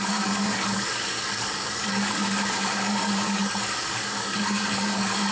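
Bathroom sink tap running steadily as a face is rinsed of cleanser under it: an even rush of water with a low hum that drops out and returns a few times.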